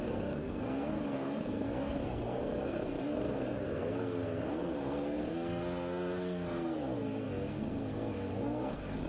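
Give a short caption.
2018 Husqvarna TE150 two-stroke dirt bike engine heard from on board, revving up and down constantly on a slippery trail.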